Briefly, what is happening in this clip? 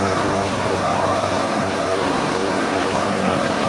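Ace tractor's diesel engine running hard under heavy load, dragging two disc harrows, with a steady even drone.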